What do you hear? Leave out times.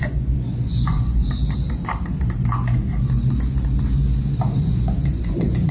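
Razer DeathAdder Elite gaming mouse being clicked over and over: many faint, quick clicks from its mechanical button switches.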